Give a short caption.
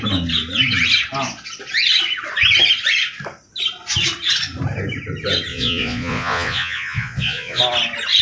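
A flock of caged budgerigars chattering and squawking continuously, many birds calling at once in a dense, high twittering.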